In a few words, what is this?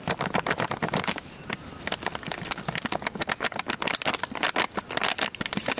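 pouring tea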